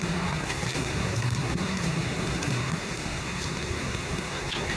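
Scattered light clicks and taps of small metal parts and a screwdriver being handled while a cordless impact wrench is reassembled, with a sharper click near the middle and another near the end, over a faint steady low hum.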